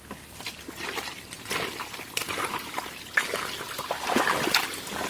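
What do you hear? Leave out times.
Hands digging and groping in thick, wet mud.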